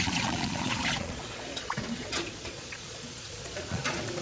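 Sesame oil pouring in a thick stream into an iron kadai, a splashing liquid pour that stops about a second in. After it, only a few faint clicks and scrapes.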